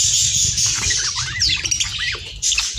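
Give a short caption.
A flock of budgerigars chattering and warbling continuously.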